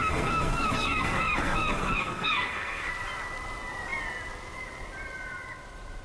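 Geese honking: a quick run of repeated calls that fades away about two and a half seconds in, leaving a few faint calls.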